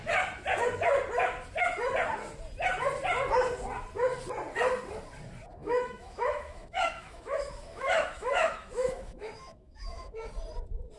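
A dog barking and yipping over and over, about two to three short barks a second, the barks thinning out and getting fainter in the last few seconds.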